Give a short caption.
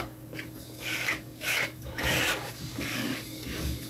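A small scrap spreader scraping and rubbing wood glue across a fibreboard strip in many short, irregular back-and-forth strokes.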